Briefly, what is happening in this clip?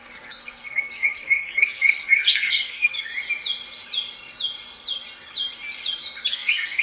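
Several wild birds singing and chirping, with fast runs of short repeated notes, over a faint steady hum.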